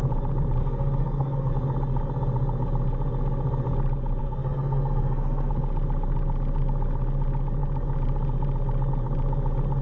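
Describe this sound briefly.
Single-engine piston airplane's engine and propeller running steadily at low power while taxiing, heard from inside the cabin.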